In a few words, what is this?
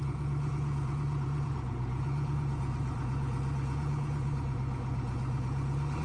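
car engine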